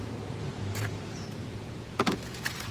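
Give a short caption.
Scattered light clicks and knocks of plates and aluminium foil being handled.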